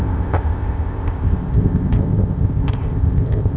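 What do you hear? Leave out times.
Wind buffeting the camera microphone as a continuous low rumble.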